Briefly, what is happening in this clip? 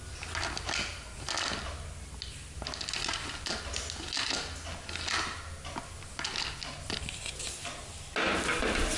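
Light, irregular clicks and taps of hands lifting cucumber slices out of a clear plastic food-processor bowl, plastic knocking against plastic.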